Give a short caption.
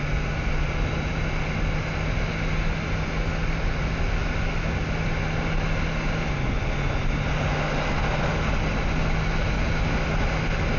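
Motorcycle engine running at a steady cruise, with wind rushing over the microphone.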